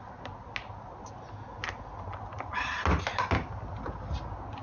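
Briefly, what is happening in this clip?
Aluminium beer cans clicking and knocking as they are handled and emptied into boots.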